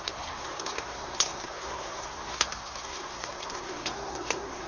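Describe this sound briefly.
Sliced onions sizzling in a frying pan over a small wood-burning box stove, with a wooden spatula scraping as they are stirred and the fire crackling.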